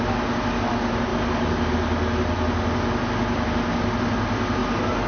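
Steady mechanical drone of machinery running at a constant speed, with an even hum and no change in pitch or level.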